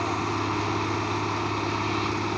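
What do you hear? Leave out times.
New Holland combine harvester running steadily: a constant, loud mechanical drone with a strong low hum from its engine and machinery.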